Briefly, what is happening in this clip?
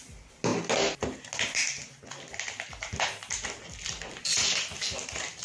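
Plastic shrink-wrap being peeled off a cardboard shaver box.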